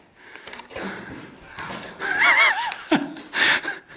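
A person laughing in a short run of high-pitched bursts about two seconds in, followed by a quick falling vocal sound and breathy noise.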